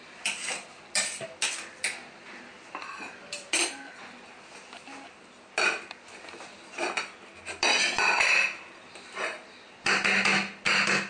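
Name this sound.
knife scraping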